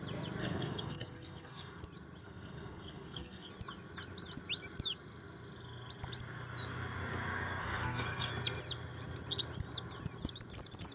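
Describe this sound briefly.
Buxtoni white-eye (pleci) singing.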